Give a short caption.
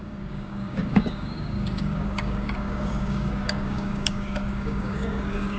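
Metal hand tools clicking and knocking on a diesel engine as a socket wrench works loose the No. 2 fuel injector, the one showing too much back leakage. Crows caw several times over a steady hum.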